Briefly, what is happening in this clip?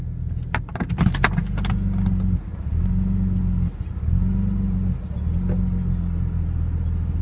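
Audi B5 S4's 2.7-litre twin-turbo V6 idling roughly.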